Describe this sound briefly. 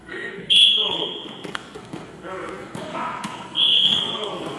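Basketball practice: indistinct voices over repeated thuds of a basketball on a gym floor.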